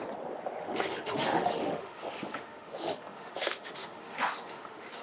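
Magnet-fishing rope being hauled in hand over hand across a snow-covered wooden railing: an uneven series of rustling scrapes from rope, gloves and snow.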